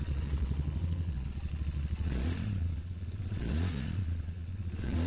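Royal Enfield Interceptor 650's 650 cc parallel-twin engine running through its stock exhaust with a heavy note. The throttle is blipped three times, about two, three and a half and four and a half seconds in, each rev rising and falling back to idle.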